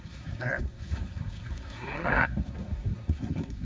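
Steady low rumble of a boat at sea with wind on the microphone, and a short voice sound about two seconds in.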